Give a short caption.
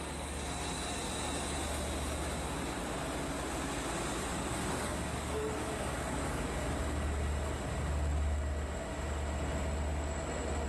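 Long Island Rail Road diesel train of bilevel coaches rolling slowly past along the platform, with a loud, steady low engine rumble from the diesel locomotive and a thin, steady high-pitched whine.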